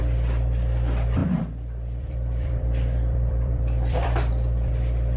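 Ceiling light fixture giving off a steady electrical buzz, with a few wooden knocks from a broom handle. About one and a half seconds in, a knock comes and the buzz dips, then builds back over the next second.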